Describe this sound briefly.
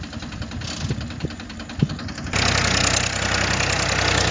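Tractor engine running under load while it pulls a mounted disc plough through the soil.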